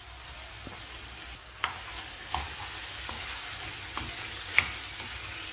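Raw chicken pieces sizzling in hot oil with onions in a frying pan as they are stirred with a wooden spatula, the spatula knocking against the pan three times, the loudest about four and a half seconds in.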